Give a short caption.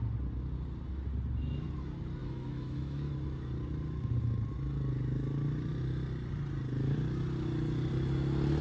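A 200 cc quad bike (ATV) engine running as it is ridden around a dirt track, its pitch rising and falling with the throttle.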